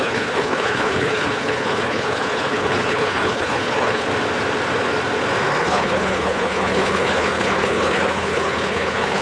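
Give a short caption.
Diesel shunting locomotive built by Djuro Djaković, its engine idling steadily.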